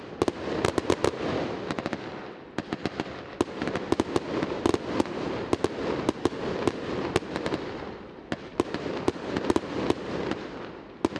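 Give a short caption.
Fireworks display: a continuous, rapid barrage of bangs and crackling from bursting shells.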